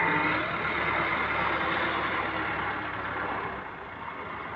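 Massey Ferguson 385 tractor's four-cylinder diesel engine labouring as it tows a loaded thresher through sand. The engine is loudest for the first few seconds, then eases off about four seconds in.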